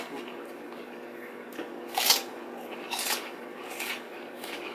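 Chewing crisp food close to the microphone: a few sharp crunches about a second apart, the loudest about two seconds in.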